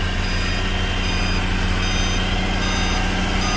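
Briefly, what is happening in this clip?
Heavy diesel earthmoving machinery running with a reversing alarm beeping steadily.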